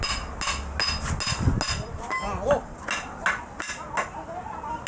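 Hand hammer striking steel on a truck's I-beam front axle steering knuckle during kingpin replacement: a quick series of sharp, ringing metallic blows, about two to three a second, some harder than others.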